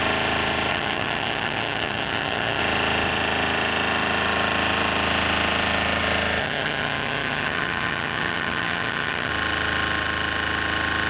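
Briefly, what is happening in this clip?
Generator set's Lombardini diesel engine running steadily at constant speed, driving the alternator.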